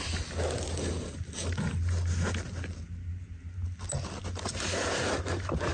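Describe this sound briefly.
Gloved hands working a plastic fuel-line quick-connect onto a fuel pump module.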